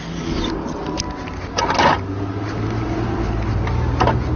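Baitcasting reel being cranked to retrieve a topwater lure: a soft rubbing rasp over a steady low rumble, with a sharp click about a second in and brief scrapes around two and four seconds.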